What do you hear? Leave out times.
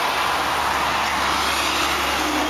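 Steady traffic noise from a nearby highway, an even rush of passing vehicles.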